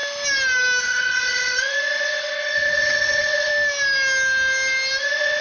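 DeWalt 13-inch thickness planer switched on, its motor spinning up within a moment to a loud, steady whine. Twice a hardwood board feeds through the cutterhead. Each pass adds a harsh cutting noise, and the motor pitch drops slightly under the load, then recovers when the board clears.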